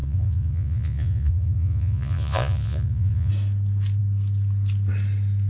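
A steady low hum, with a few faint, soft squishes of hands flattening mashed potato into patties and pressing them onto a fish pie. The clearest squish comes about two and a half seconds in.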